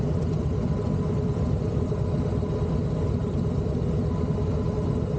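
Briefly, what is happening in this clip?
Steady running noise of a vehicle ride on the road: a constant low rumble with a faint, even hum above it and no change in pace.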